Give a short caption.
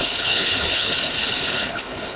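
Scuba diver breathing through a regulator.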